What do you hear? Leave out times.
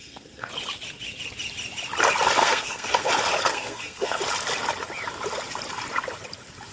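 Water splashing and trickling in irregular bursts.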